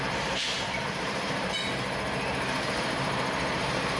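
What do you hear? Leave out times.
Union Pacific diesel-electric locomotives heading a double-stack container train come closer and pass at close range. Their engines run steadily and grow louder throughout.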